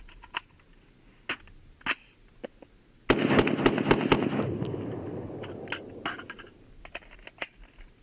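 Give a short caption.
Bushmaster XM15 AR-15 firing .223 rounds in quick semi-automatic strings.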